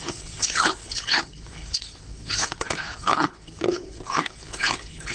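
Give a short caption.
Close-up crunching of freezer frost being bitten and chewed: rapid, irregular crisp crunches in clusters, with a few short pauses.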